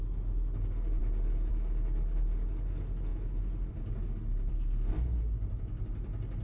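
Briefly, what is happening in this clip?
Ford Fiesta Super1600 rallycross car's 1.6-litre four-cylinder engine running at low speed, a loud steady drone heard from inside the stripped cabin.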